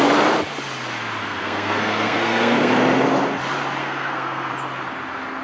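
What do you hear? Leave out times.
Nissan R32 Skyline GT-R with an HKS 2.8-litre stroker straight-six accelerating hard. The engine note climbs through the revs.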